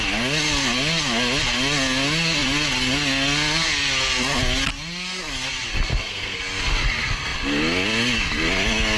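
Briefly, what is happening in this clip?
KTM 250 EXC two-stroke dirt bike engine revving hard, its pitch rising and falling over and over as the rider works the throttle and shifts gears.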